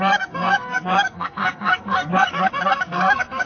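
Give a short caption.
A flock of Canada geese honking as they fly overhead.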